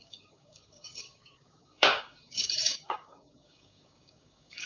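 A ceramic cup and a spoon clinking against a steel mixing bowl as milk is poured in: one sharp clink about two seconds in, then a couple of short scraping sounds and a fainter one near the end.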